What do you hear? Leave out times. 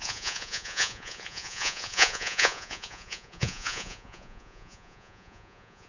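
Foil wrapper of a trading-card pack crinkling and tearing open by hand.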